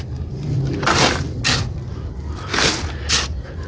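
Garden soil being scooped with a cut-off plastic bottle and tipped into planting containers: several short, gritty scraping swishes.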